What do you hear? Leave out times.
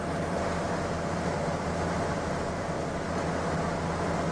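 Scania N230UD double-decker bus's five-cylinder diesel engine working hard at a steady high speed, heard inside the passenger saloon. The engine note holds steady over continuous road and tyre noise.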